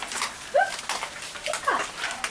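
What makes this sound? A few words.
footsteps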